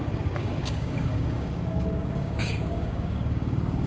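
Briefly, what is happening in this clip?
Steady low rumble of a motor vehicle engine running nearby.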